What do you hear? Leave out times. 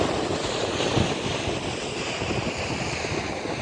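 Steady seaside wind and surf noise, with wind buffeting the microphone.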